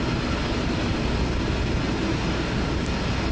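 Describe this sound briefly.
Steady hiss and low hum of an old cassette tape recording with faint room tone and no speech, broken only by a few faint ticks.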